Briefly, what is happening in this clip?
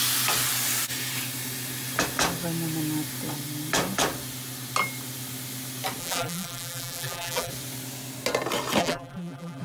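Chicken liver and onions sizzling loudly in a stainless steel pan while being stirred with a wooden spoon.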